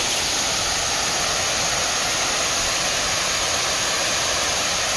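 Steady, even rushing hiss with no distinct events, apart from a faint tick just after the start.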